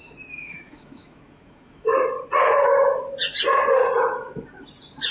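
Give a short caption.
House sparrows chirping in short, high bursts.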